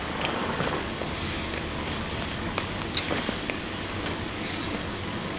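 A bite into a soft, crumbly brownie about a third of half a second in, then quiet chewing with small mouth clicks over a steady low room hum.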